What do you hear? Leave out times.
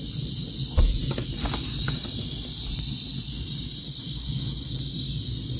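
Small handheld pencil torch burning with a faint, steady hiss.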